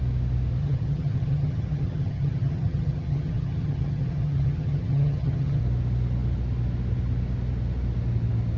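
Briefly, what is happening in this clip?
Piper Warrior's four-cylinder Lycoming engine and propeller droning steadily, heard from inside the cockpit cabin. The low drone shifts in pitch a few times.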